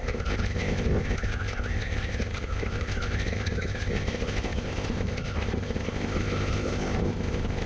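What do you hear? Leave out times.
Traxxas Stampede RC monster truck driving over dry leaves, gravel and rocks, heard from a camera mounted on the truck.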